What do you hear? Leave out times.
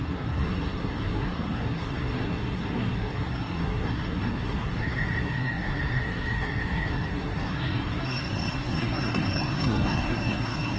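Stadler metro train at a platform: a warning tone sounds.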